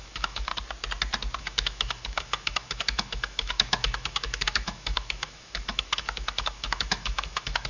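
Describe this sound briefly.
Fast, continuous typing on a Meetion MT-K841 low-profile chiclet membrane keyboard.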